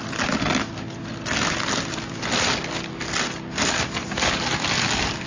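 Plastic courier mailer bag rustling and crinkling in irregular bursts as a cardboard box is pulled out of it.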